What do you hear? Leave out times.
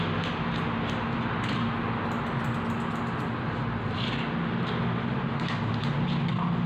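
Grooming scissors snipping fur on a dog's leg: a few scattered crisp snips.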